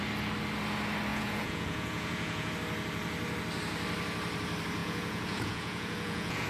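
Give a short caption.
Engine running steadily with a constant hum.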